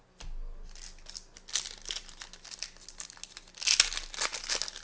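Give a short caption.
A foil baseball-card pack wrapper being torn open and crinkled by gloved hands.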